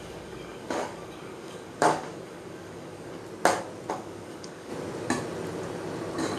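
Metal ladle clinking and knocking against the side of a cooking pot while a thick sauce is stirred, about seven irregular strikes, the loudest about two seconds in and again past three and a half seconds.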